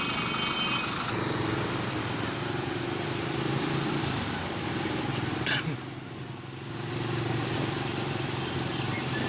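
Small motorcycle engine running steadily at low road speed. Its hum dips briefly about five and a half seconds in, then carries on.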